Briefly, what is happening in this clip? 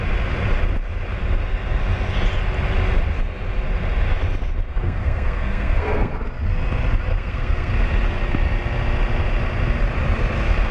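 Sport motorcycle riding along a street: steady engine drone under heavy wind buffeting on the microphone.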